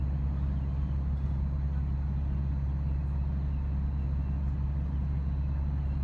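Steady low rumble of road and engine noise inside a car cabin cruising at highway speed.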